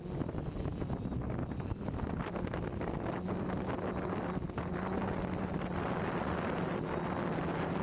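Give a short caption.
DJI F450 quadcopter's brushless motors and propellers running with a steady hum, heard from the onboard camera, with wind buffeting the microphone.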